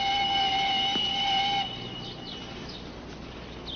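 Steam train whistle sounding one steady blast of nearly two seconds, which then fades out.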